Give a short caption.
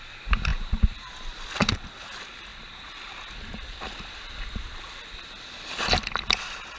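Wave-pool water sloshing around a GoPro held at the surface.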